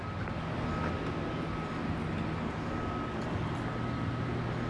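Steady low mechanical hum with a faint constant high-pitched tone, and a few faint clicks.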